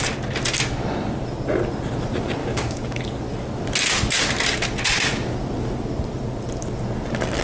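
Aluminum foil on a sheet pan crinkling and ticking as crumb-coated fish fillets are set down on it, in two short spells: one just after the start and one about halfway through.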